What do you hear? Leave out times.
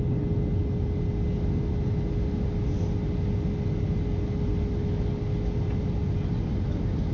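Jet airliner cabin noise from a seat beside the wing: the turbofan engine and the airflow make a steady low rush, with a steady hum over it.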